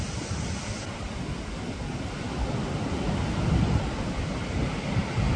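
Rough surf breaking, a steady roar with wind buffeting the microphone, growing a little louder about two and a half seconds in.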